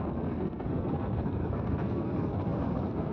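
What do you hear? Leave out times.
Steady wind rushing over the phone's microphone on a moving motorcycle, with the ride's road and engine noise blended in underneath.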